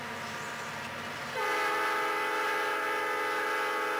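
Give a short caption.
Diesel freight locomotive's multi-chime air horn sounding long, long, short, long, the standard grade-crossing warning. The locomotives' engines and the rolling train drone steadily between the blasts.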